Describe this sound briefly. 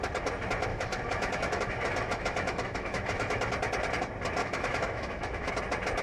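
A roller coaster heard from on board.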